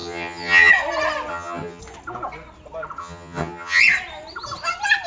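Small children's voices squealing and babbling as they play, with two louder squeals, about half a second in and about four seconds in.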